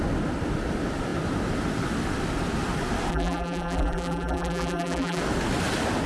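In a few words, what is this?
ocean waves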